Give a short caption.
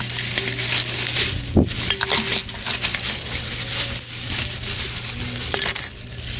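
Hands rummaging through grass and handling bits of litter: irregular rustling and crinkling with scattered small clinks and taps.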